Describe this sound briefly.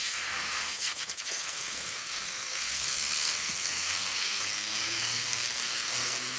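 Compressed air from an air compressor hissing steadily against a spinning fidget spinner, over a low hum that climbs gradually in pitch.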